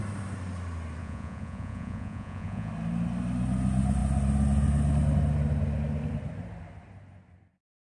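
Chevrolet Corvette C6's V8 engine running at low speed as the car drives past. It grows louder as the car comes alongside about three and a half seconds in, fades as it moves off, and cuts off suddenly near the end.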